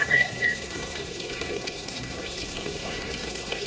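Water running from a faucet into a sink, a steady hiss, with a couple of short high-pitched tones near the start.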